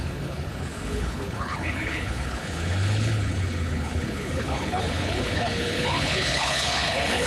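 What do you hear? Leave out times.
Street traffic at a city intersection: engines of a bus, a box truck and cars running low and steady as they move through.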